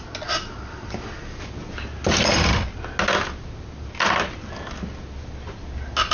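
Small loose metal parts and hand tools clinking and rattling as they are handled. There is a longer rattle about two seconds in, then several sharp clinks, some with a short high ring.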